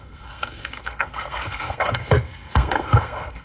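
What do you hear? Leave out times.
Patterned paper tape (washi tape) being pulled off its roll and torn, with paper rustling as the strip is pressed down along a page join.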